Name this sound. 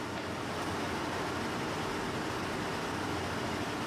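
machinery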